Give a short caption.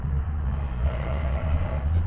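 Regional passenger train running, heard from inside the carriage: a steady low rumble of wheels on rail.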